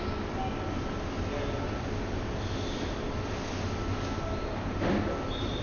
古込 Narita, Chiba Prefecture, Japonia - food court
ambience of the food court at the Narita airport early in the morning. Restaurants and observation desk were still closed. You can hear rumbling coming from a few kitchens as cooks already arrived and do some preparations. (roland r-07)